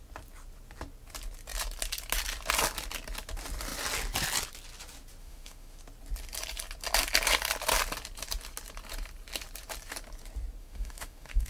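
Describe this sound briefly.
Trading-card pack wrappers being torn open and crinkled.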